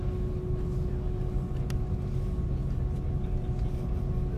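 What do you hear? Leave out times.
Steady cabin noise of a parked Airbus A330-200 airliner: a low rumble with a constant whine over it, the aircraft's air and power systems running at the gate.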